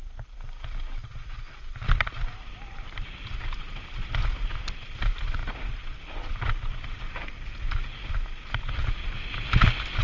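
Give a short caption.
A Santa Cruz Nomad full-suspension mountain bike rolling fast down a rough dirt singletrack, heard on a bike-mounted action camera: a steady rumble of wind buffeting the microphone and tyres on dirt, with frequent knocks and rattles as the bike hits bumps.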